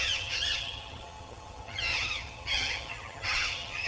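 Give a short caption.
Grey-backed shrike calling: a run of short, scratchy notes and quick high trills.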